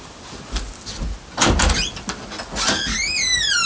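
A few soft thumps, then a door's hinge creaks in a falling squeal for about a second and ends in a sharp knock.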